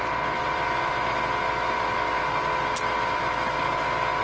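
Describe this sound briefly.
Handheld powder-coating gun spraying powder on compressed air: a steady hiss with an even, high whine.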